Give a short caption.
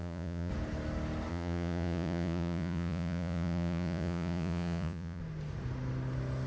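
Car engine heard from inside the cabin on the move. The engine note rises steadily as the car accelerates.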